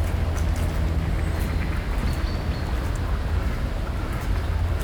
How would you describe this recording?
A beautiful park with lots of water and its inhabitants in Arnhem.